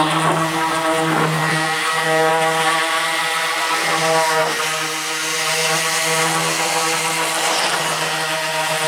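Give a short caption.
Electric random orbital sander running continuously while lightly scuff-sanding a Douglas fir board, its hum wavering in pitch as it is pressed and pushed along the wood.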